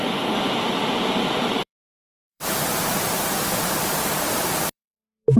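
TV 'no signal' static: a steady hiss in two stretches of about two seconds each, with a brief silent break between them. Near the end comes a short, sharp double click, louder than the static.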